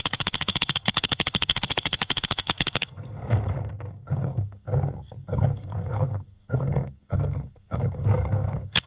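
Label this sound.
paintball marker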